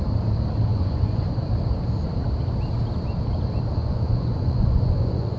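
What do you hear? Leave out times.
Outdoor marsh ambience: a steady low rumble, with a constant high-pitched insect drone and a few faint, short bird chirps.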